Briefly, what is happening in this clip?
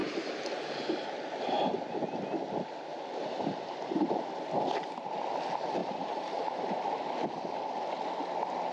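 Steady gurgling and rushing of water around a bass boat.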